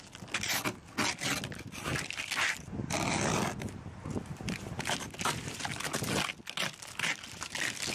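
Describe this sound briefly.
A snow brush and ice scraper clearing snow and frost off a car's roof and windows.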